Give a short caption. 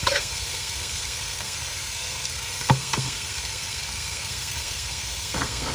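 Small whole shrimp sizzling in a metal wok with a steady frying hiss as a metal ladle stirs them.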